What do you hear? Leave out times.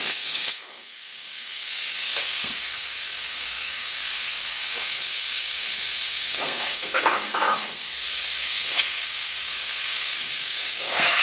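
Hypertherm Powermax 45 air plasma cutter arc cutting through 1-inch steel plate: a loud, steady hiss of the plasma jet.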